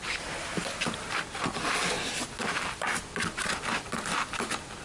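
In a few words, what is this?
cat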